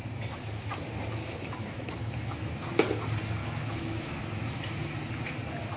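Baby monkeys sucking milk from feeding bottles: scattered small clicks and smacks from the bottle nipples, with one louder click about two and a half seconds in, over a steady low hum.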